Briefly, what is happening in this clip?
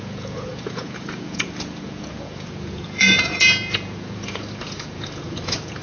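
Close-miked eating sounds: small wet mouth clicks and chewing of curried neck bones.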